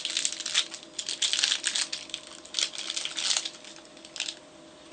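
Plastic snack wrapper crinkling and crackling as it is handled, in quick irregular rustles that die away about three and a half seconds in.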